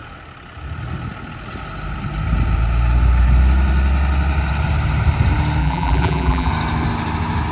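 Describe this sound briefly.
1995 Ford LNT9000 tender truck's diesel engine running as the truck moves across a field.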